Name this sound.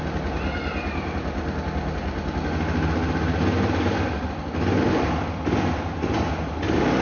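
motorcycle engine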